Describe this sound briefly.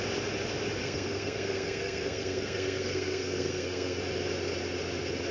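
Motorcycle engine running steadily at cruising speed, heard from on the bike itself, its note drifting slowly up and down.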